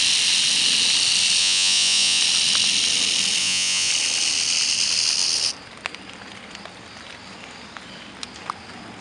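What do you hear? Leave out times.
Timber rattlesnake rattling its tail.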